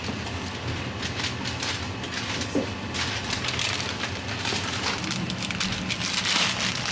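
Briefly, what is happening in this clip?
Close-up crinkling and crackling of plastic and paper food packaging as a cup meal's lid is peeled off and a small plastic sauce sachet is handled and torn open.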